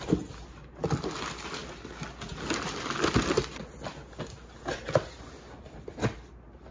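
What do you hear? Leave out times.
Plastic clothing packaging bags crinkling and rustling as garments are folded back into them, with a cardboard box being handled and set down. The sound comes as irregular knocks and clicks.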